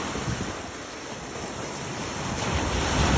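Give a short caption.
Small waves breaking and washing up on a sandy beach.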